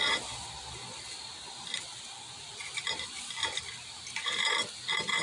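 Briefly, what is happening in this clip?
Several short bursts of hard scraping and clinking on the microwave's glass turntable and the fused aluminium-oxide mass, with quiet gaps between.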